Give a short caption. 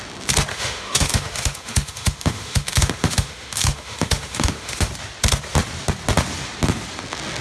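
Fireworks finale: ground-launched fireworks firing shot after shot in a rapid string of bangs.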